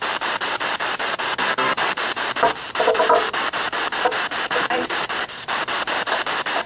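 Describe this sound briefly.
Spirit box scanning through radio stations: a steady, rapidly chopped hiss of static.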